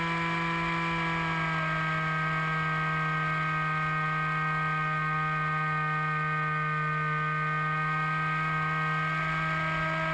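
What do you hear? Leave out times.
Electric motor and propeller of a Hawk Sky RC plane running steadily in flight, picked up by its onboard camera.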